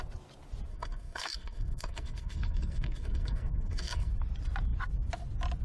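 Sharp metallic clicks and scrapes of a Rock Island TM-22 .22 semi-automatic rifle's action being worked by hand to clear a jam: a fired case stuck in the chamber that the rifle failed to eject. The clicks come in an uneven series over a steady low rumble.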